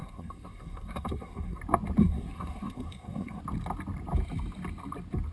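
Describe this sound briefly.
Water splashing and slapping against the bow of a Malibu Extreme plastic sit-on-top kayak as it moves through light chop, with a few sharp knocks on the hull.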